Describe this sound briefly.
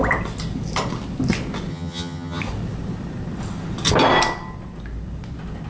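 Light clicks and taps of a plastic dropper against a silicone ice-cube tray as liquid is dripped into its wells.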